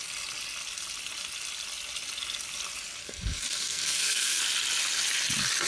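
Bacon sizzling and frying on a flat griddle over a camp stove, a steady spattering hiss that grows louder a little past halfway through. A short knock near the middle and one light click near the end.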